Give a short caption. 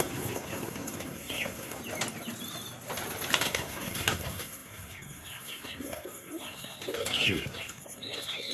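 Pigeons flapping their wings and scuffling as they feed on scattered grain, with short high bird chirps now and then.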